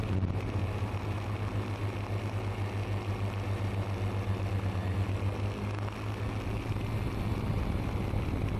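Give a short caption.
Multirotor drone's electric motors and propellers whirring loudly and steadily, heard from a camera on board.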